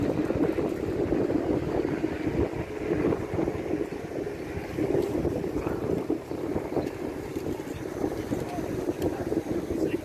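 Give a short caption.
Wind buffeting a handheld phone microphone, a steady rumble, with a murmur of people's voices in the background.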